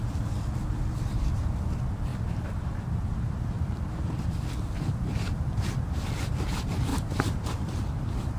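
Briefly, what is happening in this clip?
Dry broom sedge grass being rubbed, twisted and rolled between the hands to buff it into fine tinder fibres: a continuous dry rustling and scratching.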